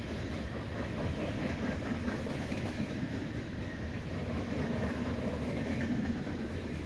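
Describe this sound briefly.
Norfolk Southern freight locomotive sounding its air horn in a series of blasts as it approaches.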